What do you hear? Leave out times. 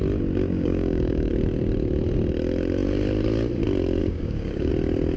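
A dirt bike's engine being ridden hard, its pitch rising and falling again and again as the throttle opens and closes and the rider shifts.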